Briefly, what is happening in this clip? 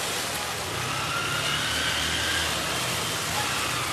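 A steady low engine hum of street traffic, with faint distant voices over it.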